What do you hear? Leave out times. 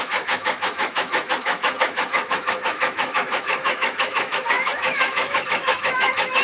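Electric-motor chaff cutter chopping green sorghum stalks.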